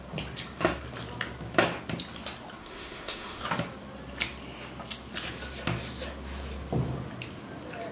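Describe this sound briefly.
Two people chewing fried momos, with forks clicking and scraping against metal plates in short, irregular clicks.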